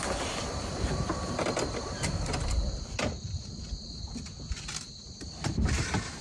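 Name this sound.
vehicle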